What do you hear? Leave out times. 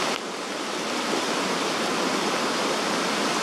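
Steady rain falling through tree foliage, with sharp drops striking close by.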